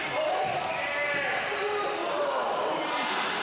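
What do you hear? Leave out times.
Several young people's voices calling out and chattering over one another, echoing in a large sports hall, with a ball bouncing on the gym floor.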